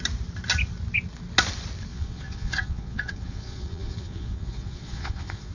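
Twigs and leaves of a bush cracking and rustling as a thin branch is pulled and broken off by hand: a scattering of sharp snaps, the loudest about one and a half seconds in.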